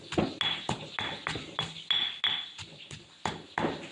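Granite pestle pounding garlic, chilies and galangal in a granite mortar, about three strikes a second. Some strikes ring briefly off the stone.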